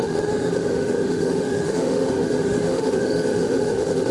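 Pro Street drag-racing motorcycle engine idling steadily at the start line before launch, an even, unchanging loud note with no revving.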